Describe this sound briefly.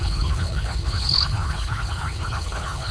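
Frog chorus at a waterhole: many short calls repeating rapidly and overlapping.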